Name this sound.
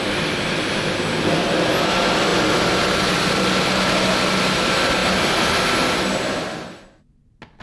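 vacuum cleaner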